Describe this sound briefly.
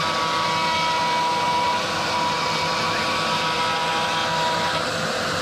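Genmitsu ProVerXL 4030 CNC router's spindle milling a pocket in hard maple plywood: a steady whine over a broad hiss.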